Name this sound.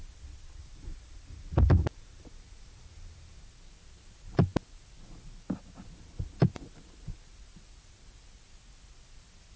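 handling noise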